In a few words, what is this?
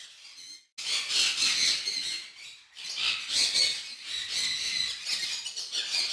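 parrot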